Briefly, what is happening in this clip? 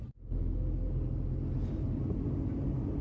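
Steady low road and engine rumble of a moving vehicle heard from inside the cabin.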